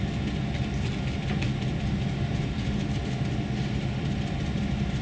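Steady low hum of room background noise, with no clear event in it.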